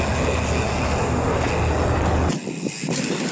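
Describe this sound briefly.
Mountain bike riding on a dirt trail: a steady rushing noise with a low rumble.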